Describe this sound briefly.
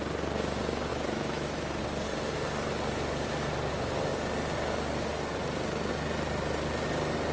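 Bell 407 helicopter running on the ground with its rotors turning: the Rolls-Royce 250 turboshaft whines steadily over the thrum of the main and tail rotors. The high whine creeps slowly up in pitch.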